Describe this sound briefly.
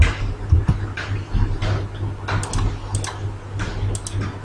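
Irregular clicks and taps of a computer keyboard and mouse as spreadsheet cells are selected, copied and pasted, over a steady low hum.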